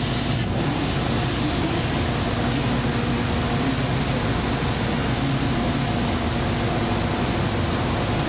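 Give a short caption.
Loud, steady factory-floor machinery noise: a continuous rumble and hiss with a low hum.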